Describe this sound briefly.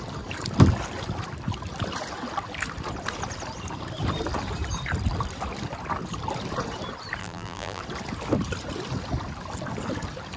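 Kayak paddling on calm water.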